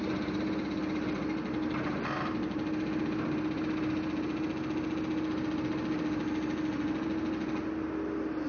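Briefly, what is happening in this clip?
Caterpillar 416C backhoe loader's diesel engine running steadily while the backhoe digs, with a higher whine from the hydraulics under load in two long stretches. Several sharp knocks of the bucket striking and lifting broken concrete slabs.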